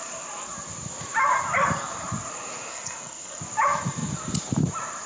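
Hunting hounds barking on a fox's trail: three short bays, about one and a half, two and four seconds in. A few low thumps follow about four to five seconds in, the last the loudest.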